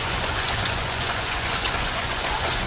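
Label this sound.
rain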